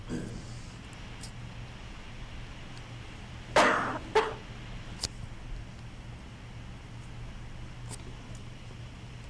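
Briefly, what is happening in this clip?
Steady low electrical hum of room noise with a few faint clicks.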